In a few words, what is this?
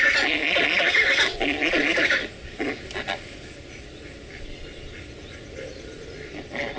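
goose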